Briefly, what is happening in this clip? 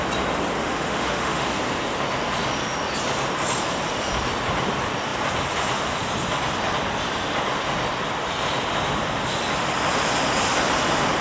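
Steady wash of urban rail and road traffic noise along a busy railway corridor, with trains running on the tracks below mixed into the city traffic rumble.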